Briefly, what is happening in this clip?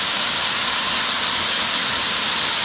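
Small waterfall pouring down a series of rock ledges close by: a steady, unbroken rush of falling water.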